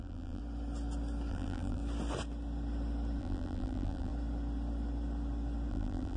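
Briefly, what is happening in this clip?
Steady low electrical hum with a constant tone.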